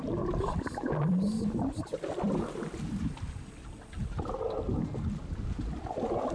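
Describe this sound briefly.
Water rushing and bubbling around an action camera taken under the surface by a snorkeller, in two long surges with a short lull between them.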